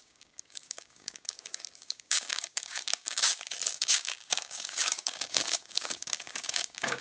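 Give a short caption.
Wrapper of a 2007 Upper Deck SP Rookie Edition baseball card pack crinkling and tearing as a pack is taken from the box and opened by hand.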